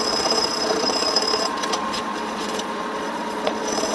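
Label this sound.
metal parts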